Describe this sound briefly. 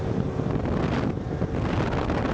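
Motorboat under way: wind buffeting the microphone over the rush of water along the hull.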